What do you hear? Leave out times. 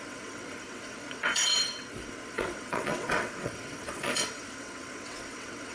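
Metal cutlery being set down and moved about on a wooden counter: a series of clinks and clatters.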